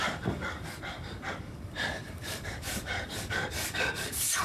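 A young man panting in quick, short breaths, then a loud breathy whoosh near the end as he mimes swinging a bat.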